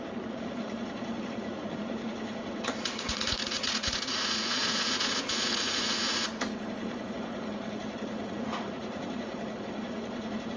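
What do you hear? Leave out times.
MIG welder arc crackling on car-body sheet steel in separate welds.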